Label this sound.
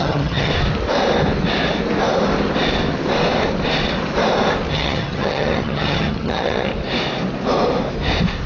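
breathing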